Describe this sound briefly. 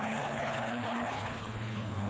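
Several road-going saloon cars racing on a short oval, their engines revving up and dropping away over and over as the cars accelerate down the straights and lift for the corners, with the sound of more than one car overlapping.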